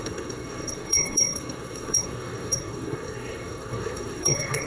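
A goat's brass neck bell clanking as the goat moves: about five sharp, ringing strikes, a pair a little after a second in, one near two seconds and another pair near the end.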